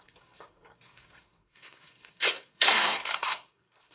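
Clear adhesive tape pulled off its roll: a short ripping noise about halfway through, then a longer one lasting nearly a second.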